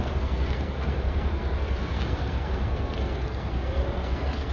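Steady low rumble of boat engines running on the river, with a noisy wash of water and wind over it.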